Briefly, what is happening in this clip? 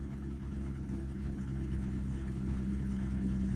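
Porsche 911 GT3's flat-six started through a freshly fitted Akrapovic full titanium exhaust with the rear bumper off.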